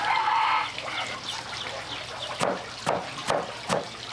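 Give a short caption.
Large kitchen knife chopping through shredded bamboo shoots.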